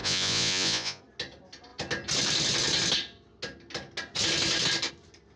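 Pneumatic impact wrench run in three short rattling bursts of under a second each, with small metal clicks between them.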